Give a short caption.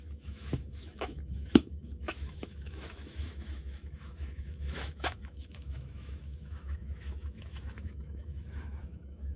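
Laces of an adidas Terrex Skychaser hiking shoe being pulled tight and tied by hand: scattered rustles and small clicks of lace and shoe upper being handled.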